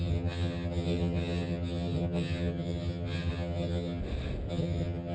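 Wind rumbling steadily on the microphone of an action camera carried along on a bicycle, a loud low noise with a fainter hiss above it that comes and goes.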